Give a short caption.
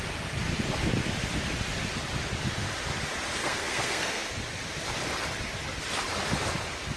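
Ocean waves washing on the shore, with wind buffeting the microphone in gusty low rumbles.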